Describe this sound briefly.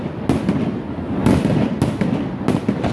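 Fireworks display.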